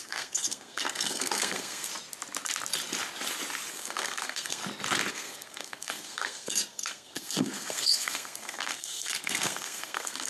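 Hand trowel stirring a gritty potting mix of soil, worm castings and activated charcoal in a plastic bucket: irregular scraping, crunching and rattling as the mix turns over against the bucket's sides.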